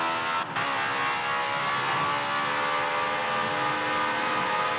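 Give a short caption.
KTM X-Bow race cars' engines revving hard on track, the pitch climbing and dropping again and again as they run through the gears. The sound is broken by several abrupt cuts between takes.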